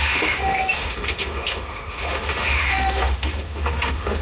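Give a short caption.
Ducklings peeping with short high chirps while they peck grain from a plastic feeder dish, with scattered sharp clicks of bills against the feed and dish. A steady low hum runs underneath.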